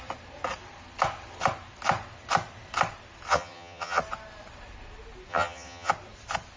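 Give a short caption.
Chef's knife chopping garlic cloves on a plastic cutting board.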